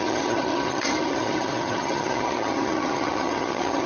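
A pot of water at a steady boil with raw banana slices cooking in it, over a constant hum. One sharp click about a second in.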